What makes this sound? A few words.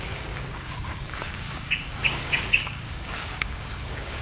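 insects and birds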